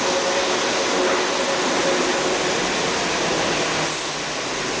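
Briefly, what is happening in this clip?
A New York City Subway train running along an underground station platform.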